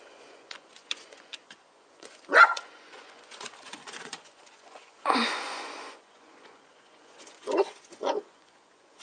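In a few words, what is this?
dog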